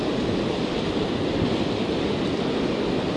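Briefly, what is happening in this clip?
Steady rush of water pouring over a river spillway and churning below it.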